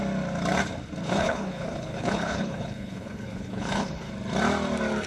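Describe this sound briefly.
ATV engines running and revving hard as the quads wade through deep mud water.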